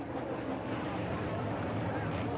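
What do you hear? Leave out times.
Dirt-track modified race cars running on the oval, a steady rough engine noise.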